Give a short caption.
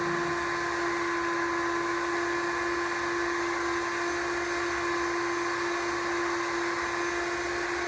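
Shop vac running steadily as it sucks up sawdust through a Dust Deputy cyclone separator tilted at about 45 degrees.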